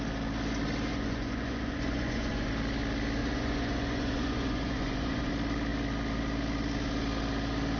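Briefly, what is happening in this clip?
Case 235 compact tractor engine running steadily close up as the tractor drives, its engine speed changing a few times.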